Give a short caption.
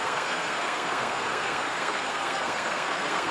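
Steady rushing of a nearby stream, an even hiss with no breaks.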